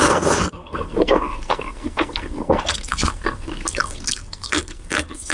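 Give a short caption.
Close-miked eating sounds.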